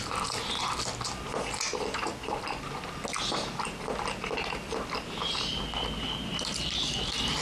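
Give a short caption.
Close-miked eating of spicy seblak with beef-filled meatballs.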